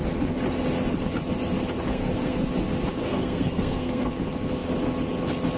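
Small boat's outboard motor running at a steady cruising speed, a constant hum, with water rushing past the hull.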